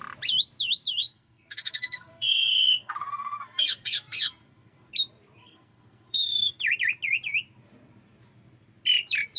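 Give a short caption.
Asian pied starling (jalak suren) chattering nonstop in a loud, varied run of whistles, rising and falling slurs, clicks and rapid trills.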